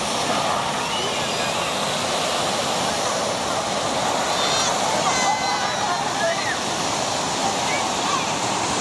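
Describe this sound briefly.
Steady rush of water cascading over a ledge into a churning channel, with voices calling out faintly now and then.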